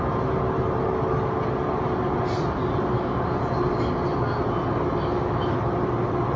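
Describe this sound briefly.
Running noise of an Odakyu 2000 series electric commuter train heard from inside the carriage.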